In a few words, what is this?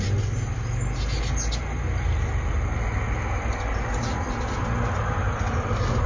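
vehicle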